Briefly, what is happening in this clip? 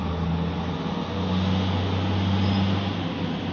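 Steady low drone of heavy diesel machinery on a coal-loading ship, swelling and easing in strength, with a rushing hiss over it.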